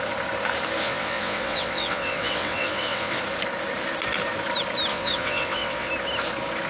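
Birds calling repeatedly with short hooked chirps and brief flat notes, over a steady hum. One sharp crack about three and a half seconds in.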